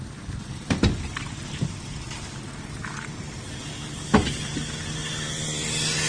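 Low drone of a motorised outrigger boat's engine on the harbour, growing louder and steadier in the last couple of seconds, with two sharp knocks, one about half a second in and one about four seconds in.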